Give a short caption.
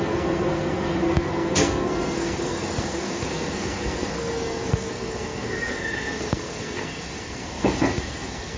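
Keisei 3500 series electric commuter train running.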